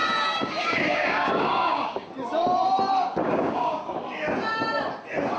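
Loud shouting voices with crowd noise in a hall, broken by a few thuds from the wrestling ring.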